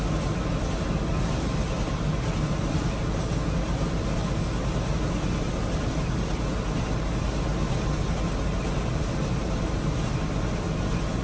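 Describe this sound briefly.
Gleaner F2 combine running, heard from inside its cab: a steady low engine and machinery drone.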